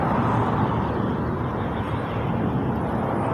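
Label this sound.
traffic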